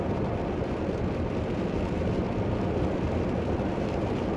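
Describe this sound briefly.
Steady road noise from inside a car cruising on a wet highway: tyres running on rain-soaked pavement, with the engine underneath.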